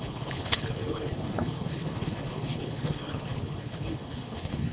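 Insects trilling steadily in two high, finely pulsed tones, with one sharp click about a second in and a low rumble beneath.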